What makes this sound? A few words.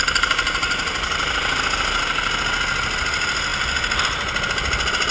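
car engine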